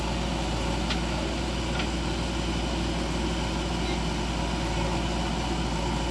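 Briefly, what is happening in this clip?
JCB 3DX backhoe loader's diesel engine running steadily while it digs and loads soil, with a few sharp knocks.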